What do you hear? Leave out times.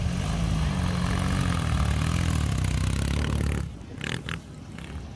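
Motorcycle engine running loud, its revs rising and falling.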